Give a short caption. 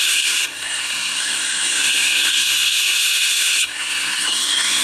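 Handheld Craftsman variable-speed rotary tool with a small cut-off wheel cutting through a brass pen tube.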